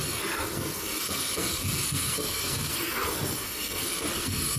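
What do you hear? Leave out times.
Automatic KN95 mask production line running: a steady machine hiss and clatter.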